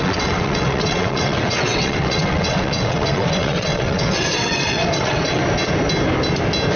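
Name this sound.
diesel locomotive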